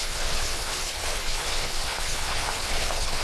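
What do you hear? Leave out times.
Hand sanding a sealed concrete countertop with a sanding sponge: a steady scratchy hiss of abrasive rubbing over the cured top coat, with a few light ticks.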